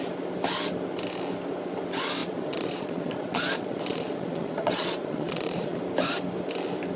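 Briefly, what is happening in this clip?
Cordless drill-driver backing screws out of a speaker's back panel.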